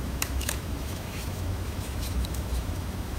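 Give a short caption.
Origami paper being folded and creased by hand: faint, scattered crinkles and ticks of the paper, over a low steady hum.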